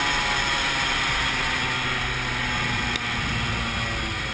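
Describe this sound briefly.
Tony Kart KZ125 shifter kart's 125cc two-stroke single-cylinder engine running hard on track, its pitch rising and falling with the revs.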